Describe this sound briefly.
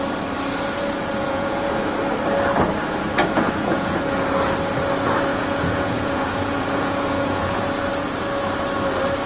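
Excavator engine and hydraulics running steadily with a held whine as the bucket digs rocks and mud out from under water.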